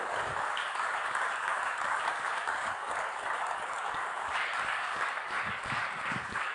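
Audience applauding: many people clapping together, steady and dense.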